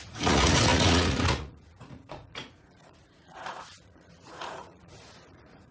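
A window sliding shut with a loud scrape lasting about a second, a couple of clicks, then two swishes of curtains being drawn along their rail.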